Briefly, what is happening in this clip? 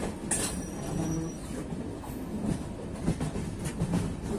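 Passenger train running on the track.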